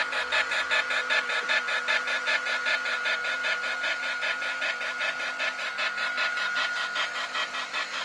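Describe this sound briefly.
Engine of a model steam launch running steadily on its test stand, with a rapid, even beat.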